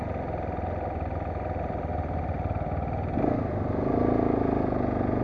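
Motorcycle engine running at low speed, with its note rising and swelling for a moment about three and a half seconds in.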